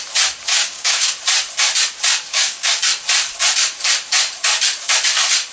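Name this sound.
shaker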